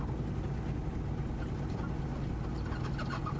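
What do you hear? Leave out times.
Semi truck's diesel engine running under way, with steady engine drone and road noise.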